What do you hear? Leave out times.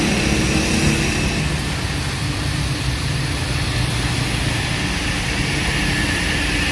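Steady street traffic: the continuous low rumble of cars driving by.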